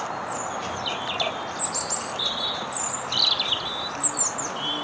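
A songbird singing a run of quick chirps and short trills, starting about a second in, over a steady background hiss.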